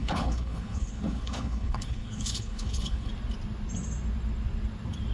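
Metal grill tongs clicking and clinking against the wire warming rack of a barrel grill as smoked sausages are turned: a series of irregular sharp clicks over a low steady rumble.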